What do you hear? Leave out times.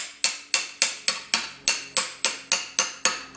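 Hammer striking a steel punch set in an axe head's eye to drive out the old wedge.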